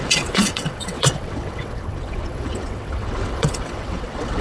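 A handful of sharp knocks and clicks as fishing gear is handled in a kayak, most of them close together early on and one more a few seconds later, over faint water sounds.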